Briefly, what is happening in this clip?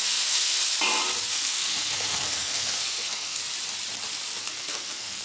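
Wet boiled instant noodles sizzling in a hot steel wok just after being tipped in.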